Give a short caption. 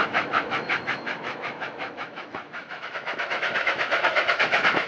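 Union Pacific 844, a 4-8-4 steam locomotive, running past at speed with fast, rhythmic exhaust beats and the clatter of the train.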